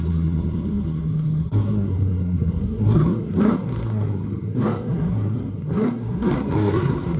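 LS V8 in a squarebody Chevy truck running through a pair of Magnaflow glasspack mufflers on freshly made dual pipes: idling steadily, then revved in a string of quick throttle blips from about two and a half seconds in.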